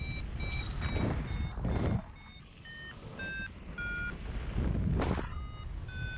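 Paragliding variometer beeping about twice a second, the pitch of its beeps stepping lower partway through: the climb is weakening. Heavy wind buffets the microphone throughout, surging twice and easing briefly in the middle.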